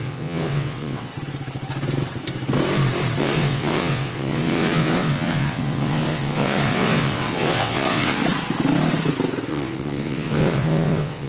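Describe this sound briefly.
KTM enduro dirt bike engines running at low revs, with throttle blips, as the bikes pick their way down stepped rock slabs.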